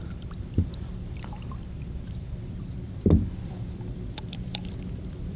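A steady low hum with one sharp, loud knock about three seconds in and a smaller knock near the start, plus a few faint ticks, while a landed northern pike is handled over a boat's gunwale.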